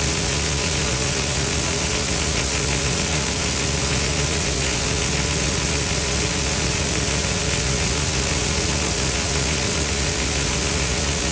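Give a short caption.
Steady hiss with a constant electrical hum of several tones and nothing else: the noise floor of a silent old film transferred to video.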